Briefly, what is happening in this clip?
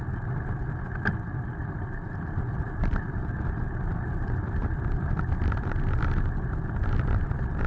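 Wind buffeting the microphone of a camera riding on a moving bicycle: a steady low rumble with a fainter hiss, broken by scattered sharp ticks.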